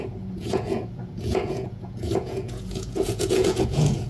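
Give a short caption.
Kitchen knife chopping on a wooden cutting board, cutting through vegetables and fresh parsley and dill.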